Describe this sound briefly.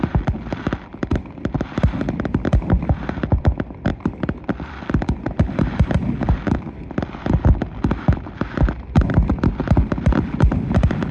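Fireworks display.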